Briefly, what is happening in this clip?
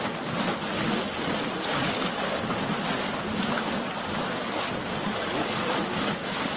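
Cold-water geyser, a gas-driven mofette spring, bubbling and churning in its basin: water surging up in a low white mound rather than a tall column, making a steady rushing splash.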